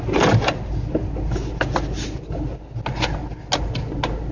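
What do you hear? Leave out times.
Citroën Xsara Picasso 2.0 HDi diesel engine idling with a steady low hum, heard inside the cabin. Over it come a string of clicks and knocks from the plastic battery cover and the driver's seat being fitted back down over the battery.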